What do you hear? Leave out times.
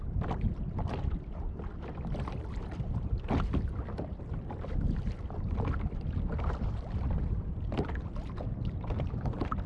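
Water slapping against a kayak's hull in short, irregular splashes over a steady low rumble of wind on the microphone.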